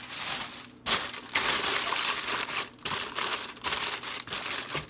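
Aluminium foil crinkling in bursts of rustling as it is crimped down over a glass baking dish.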